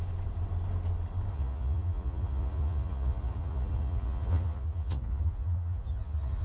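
Diesel pickup's bed-mounted exhaust stack droning steadily while driving, heard inside the cab through the open rear window: a very loud, deep drone.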